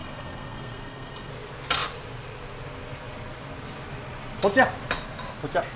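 Mushrooms and carrot slices braising in a dark sauce, sizzling and bubbling steadily in a pan. A metal ladle clinks sharply once against the pan about two seconds in.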